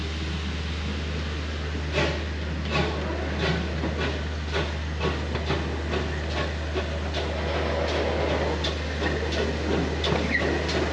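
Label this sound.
steam locomotive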